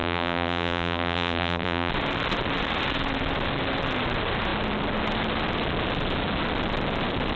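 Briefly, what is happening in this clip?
RC airplane's propeller and airflow heard from the onboard camera: a loud, steady rushing noise with a faint tone that drops and rises in pitch a few times.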